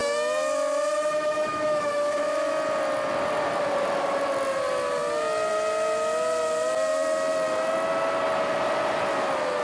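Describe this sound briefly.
Motor and propeller whine of a radio-controlled aircraft, heard through its onboard camera: a steady whine whose pitch dips and recovers several times as the throttle changes, over a constant rush of air.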